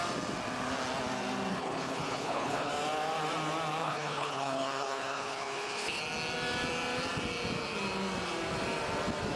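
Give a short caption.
Go-kart engines revving as the karts race around the track. Several engines overlap, their pitch repeatedly rising and falling.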